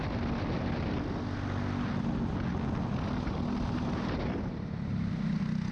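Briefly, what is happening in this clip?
Briggs & Stratton LO206 single-cylinder four-stroke kart engine running hard on track, heard from the kart itself. The engine note holds fairly steady.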